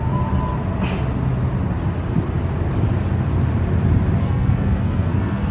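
A motor vehicle engine running steadily nearby as a low rumble, with a brief hiss about a second in.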